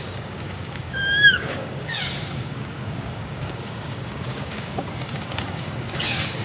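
A few short, high-pitched animal calls: a clear, bending squeak about a second in, the loudest sound, and raspier falling calls around one and a half and five and a half seconds in, over a faint steady background.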